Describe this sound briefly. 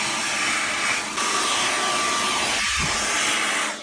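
Cordless stick vacuum running with a crevice tool on carpeted stairs: a steady rush of suction with a faint whine.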